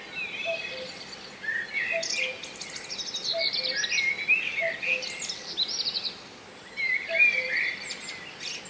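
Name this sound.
bird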